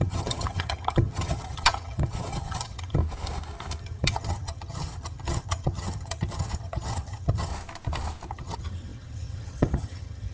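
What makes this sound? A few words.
cheese grater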